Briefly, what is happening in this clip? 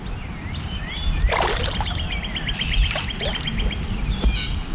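Water sloshing and mud squelching around boots wading in the shallow edge of a pond. Birds chirp repeatedly.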